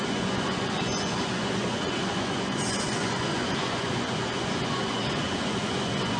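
A train running on the tracks: a steady, unchanging running noise with a low steady hum, plus a few faint ticks.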